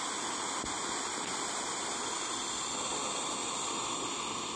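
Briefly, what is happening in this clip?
Air hissing out through the open valve of a 2003 Intex Wetset inflatable vinyl race car as it is deflated, over crinkling of the glossy vinyl being handled.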